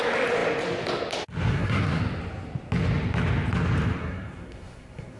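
Basketball bouncing on a gym floor, several knocks under half a second to a second apart, over the murmur of a gym crowd. The sound cuts out abruptly for a moment about one and a half seconds in.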